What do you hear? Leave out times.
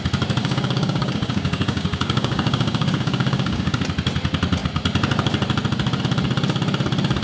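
1983 Yamaha Virago XV750's air-cooled V-twin running on choke just after a cold start, its carburettors freshly rebuilt and float levels reset. The engine speed swells up and settles back a few times.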